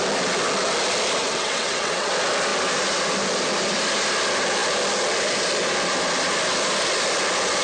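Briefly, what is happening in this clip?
US Marine Corps AV-8B Harrier II's Pegasus turbofan running at high power as the jet holds a hover. A loud, steady jet noise with a faint whine in it that barely changes.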